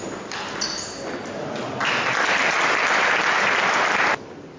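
A few table tennis ball pings over hall chatter, then the audience in a sports hall applauds loudly from about two seconds in; the applause cuts off suddenly near the end.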